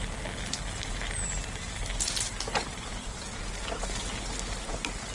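Bicycle riding along a dirt forest trail: the tyres keep up a steady low rumble over the ground, with scattered light clicks and ticks and one sharp click about five seconds in.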